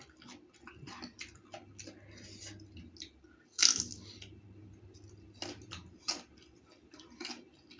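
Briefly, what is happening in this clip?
Close-miked chewing and crunching of crisp green mango slices, with many small wet mouth clicks and a few louder bites, over a faint steady hum.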